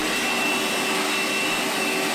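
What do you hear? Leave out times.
DeWalt cordless battery vacuum running steadily with a high whine while its hose picks up debris off the floor.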